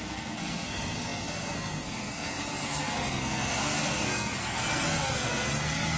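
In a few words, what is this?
truck engine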